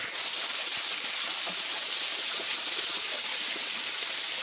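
Steady rush of water, an even hiss that holds without a break.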